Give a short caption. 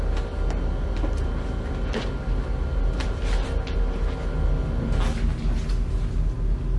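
A low steady hum with scattered sharp clicks and creaks.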